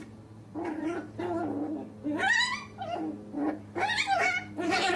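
Puppies growling and yipping as they play-fight: a string of short, high-pitched growls, with a rising squeal about two and a half seconds in.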